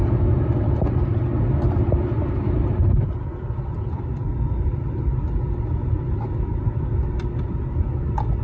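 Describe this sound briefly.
Small plastic clicks and taps as fingers work a thin LED light strip into the gap in a car's centre-console trim, over a steady low rumble in the car cabin.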